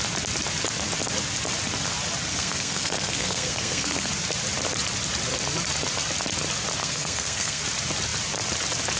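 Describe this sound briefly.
Steady rain falling on leaves and ground: a dense hiss dotted with the ticks of individual drops.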